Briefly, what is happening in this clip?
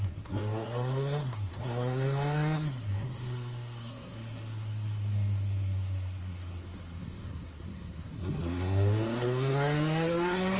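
Kawasaki Z900's 948 cc inline-four engine through a Delkevic X-Oval titanium silencer on a full de-cat exhaust system, revved while stationary. It opens with a few quick throttle blips, settles to a steady idle.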